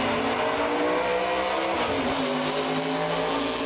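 Racing car engine running loud, its pitch dropping a little about two seconds in and then holding steady.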